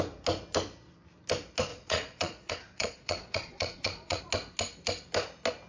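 Hammer blows on a workpiece: three strikes, a short pause, then a steady run of about sixteen strikes at roughly three or four a second.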